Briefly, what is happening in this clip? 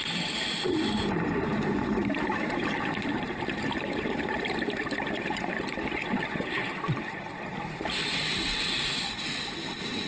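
Scuba regulator breathing underwater: a hissing inhale through the demand valve.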